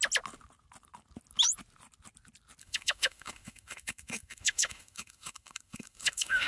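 Grey squirrel chewing and gnawing, a run of irregular sharp crunchy clicks in small clusters.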